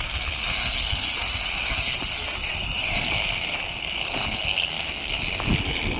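Zip-line trolley pulleys running along a steel cable: a steady high whirring hiss over a low rumble, cutting off abruptly near the end.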